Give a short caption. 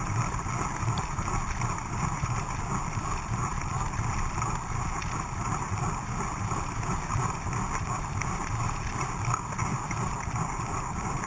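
Wind buffeting the microphone of a camera mounted on a mountain bike riding fast, with tyre noise on a wet paved road.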